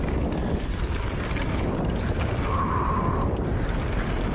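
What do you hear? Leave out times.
Mountain bike descending a dirt trail at speed: steady rush of wind on the rider-mounted camera's microphone, with tyre noise on the dirt and the bike rattling and knocking over bumps.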